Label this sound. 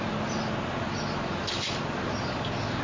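bird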